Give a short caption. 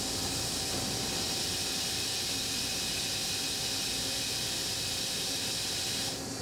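Agie Agietron Advance 3 CNC EDM running under power as its DC servo-driven axes move the head toward the tool changer.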